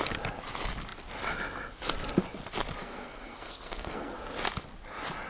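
Footsteps through undergrowth on a mossy, leafy forest floor, with brush rustling and twigs snapping in irregular steps that grow fainter as the walker moves away.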